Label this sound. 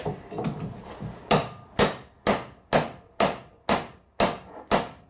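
hammer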